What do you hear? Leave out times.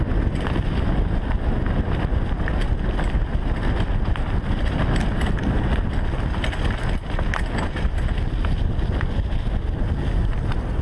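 Wind rushing over a GoPro's microphone, with the rumble and rattle of a mountain bike riding fast over a rough dirt trail. A few sharp knocks come from bumps along the way.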